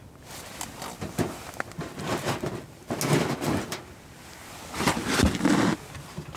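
Clothing rustling with a few knocks and clicks as someone leans over and handles a small wood-burning tent stove. The loudest is a sharp knock near the end.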